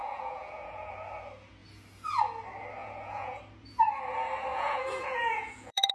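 Small dog whining and howling for attention in three long, drawn-out cries, the third starting high and sliding down. It cuts off abruptly just before the end, followed by a brief pitched tick.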